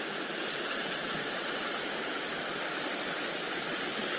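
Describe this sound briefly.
Mountain stream rushing over rocks, a steady, even rush of water.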